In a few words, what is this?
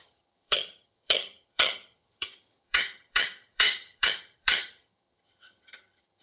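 impacts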